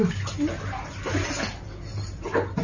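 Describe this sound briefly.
Clatter of a meal on a tiled floor: plates and bowls clinking, tapping and scraping in quick, irregular knocks.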